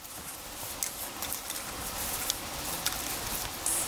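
Wood fire burning in a Solo Stove, a steady hiss with small irregular crackles and ticks.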